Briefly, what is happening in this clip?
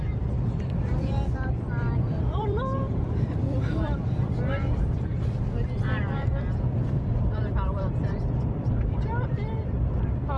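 Steady low road and engine rumble inside a moving car's cabin.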